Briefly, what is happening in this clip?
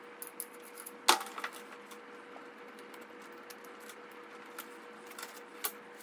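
Scattered small clicks and clinks of hands working at a lawn tractor's starter, unhooking its wiring connectors and terminals, with a faint steady hum underneath.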